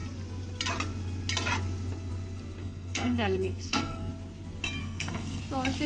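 A metal spatula stirring food in a metal pan, with a run of sharp clinks and scrapes of metal on metal, over a steady low hum.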